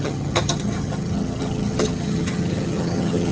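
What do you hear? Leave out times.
An engine running steadily underneath.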